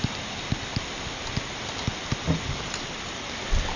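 Stylus tapping on a tablet screen while handwriting: a scattered handful of light clicks over a steady hiss, with a low thump near the end.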